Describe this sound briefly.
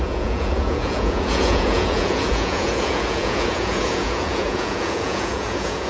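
Bombardier R143 subway car heard from inside, accelerating.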